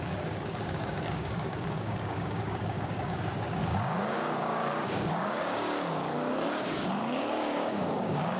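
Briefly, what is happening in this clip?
Rock bouncer buggy's engine climbing a rocky hill.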